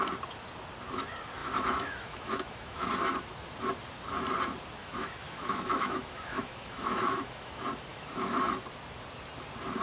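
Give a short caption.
Vintage Lisle cylinder ridge reamer turned by a ratchet.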